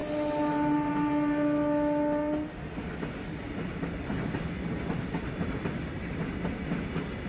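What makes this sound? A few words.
freight train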